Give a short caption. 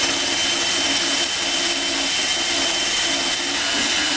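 Homemade electric sawmill running steadily as its blade cuts lengthwise through a Torrey pine log, a steady high whine over the noise of the cut.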